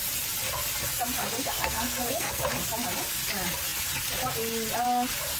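Pieces of blue swimmer crab sizzling in hot oil in a nonstick wok while a spatula stirs and tosses them: a steady frying hiss with the scrape and clatter of stirring.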